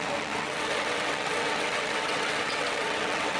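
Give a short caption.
A motor running loud and steady, with a constant hum under a dense rush of noise.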